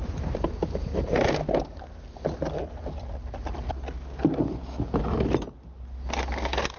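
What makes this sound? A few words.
power tool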